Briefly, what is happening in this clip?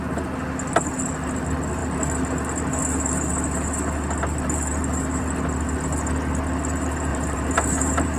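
Truck engine and road noise heard from inside the cab while driving: a steady low drone with a thin high hiss that swells and fades, and a few small clicks and rattles.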